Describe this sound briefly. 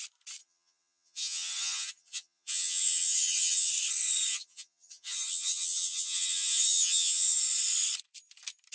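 Cordless drill with a hole saw cutting holes through a thin clear plastic storage box, a loud, hissing grind in several runs: a few short ones.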